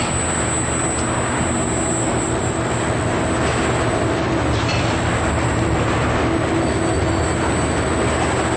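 A stainless steel ribbon and paddle mixer running under its 5 hp drive, a steady mechanical hum with a constant low tone that does not change in speed.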